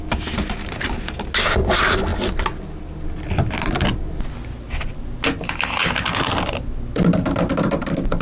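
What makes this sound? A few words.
magnetic balls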